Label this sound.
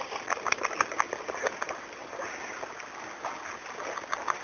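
guinea pig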